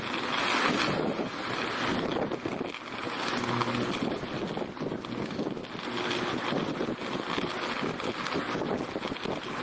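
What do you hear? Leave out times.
Sustained high-voltage arc burning at a fuse cutout on a power-line pole: a continuous crackling buzz, with a low steady hum under it for much of the time.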